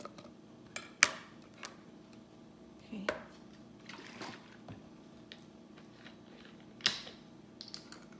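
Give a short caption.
Kitchen knife cutting an onion on a plastic cutting board.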